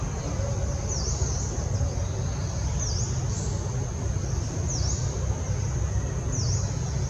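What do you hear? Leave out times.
A forest insect chorus.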